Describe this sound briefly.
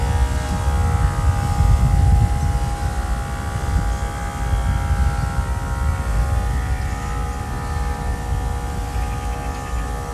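RC model fishing boat's electric drive running with a steady whine.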